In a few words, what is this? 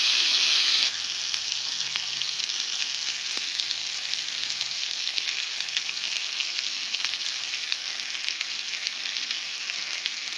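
frying meat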